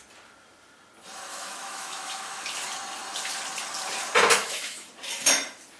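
Kitchen tap running into the sink for about four seconds, starting about a second in, with two sharp knocks from things handled at the sink near the end, the loudest sounds here.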